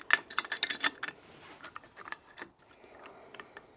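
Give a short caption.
Small brass fittings and a screwdriver clicking and clinking against a Stuart steam engine as parts are fitted by hand.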